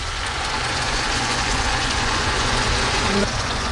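Ground beef sizzling steadily in a frying pan as diluted tomato paste is poured in, a soft, even hiss like rain.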